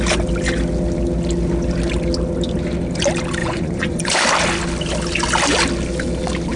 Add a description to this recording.
Simple sound of the sea in Malmö, near the Turning Torso tower.